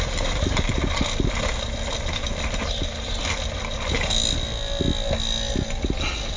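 Rotary rock tumbler running: its electric motor hums steadily while the rubber barrel turns, and the rocks and grit inside tumble with a low rumble and irregular knocks.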